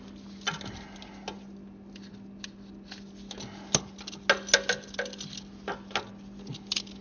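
Irregular metallic clicks and clinks of hand tools as locking pliers are set on a rubber fuel line to pinch it off, over a steady low hum.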